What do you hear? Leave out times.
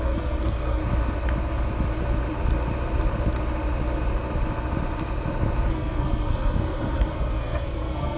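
Diamond DA-20 Eclipse's four-cylinder piston engine and propeller droning steadily, heard inside the small cockpit.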